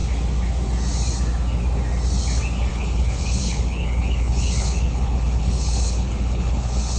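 Insects calling outdoors in a regular pulsing trill, one high burst about every second, over a steady low rumble of outdoor background noise. A quick series of bird chirps comes in the middle.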